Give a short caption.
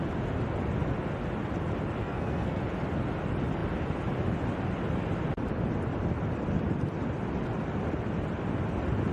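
Ocean surf washing onto a sandy beach: a steady rush of breaking waves and spreading water.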